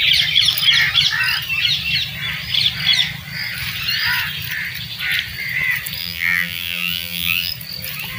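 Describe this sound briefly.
Many birds calling at once.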